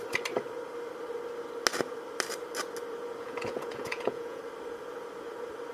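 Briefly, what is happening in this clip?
Stick-welding electrode tapped and scratched against square steel tubing to strike an arc: scattered sharp clicks and short crackles over a steady hum.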